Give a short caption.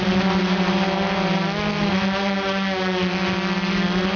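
Electric motors and propellers of a radio-controlled quadcopter running steadily with a pitched hum.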